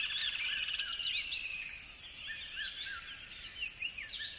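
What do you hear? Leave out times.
Steady, high-pitched cricket chorus, with birds calling throughout over it: many short chirps and an arching whistled call that comes back several times.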